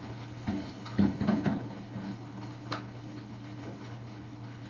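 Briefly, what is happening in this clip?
Distant fireworks.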